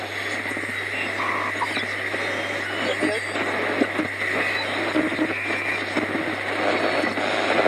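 Shortwave radio static: a dense hiss of band noise crossed by short whistles and warbling sliding tones, over a steady low hum. It cuts off suddenly at the end.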